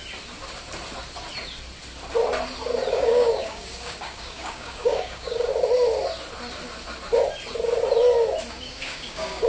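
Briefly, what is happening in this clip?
Australian doves cooing.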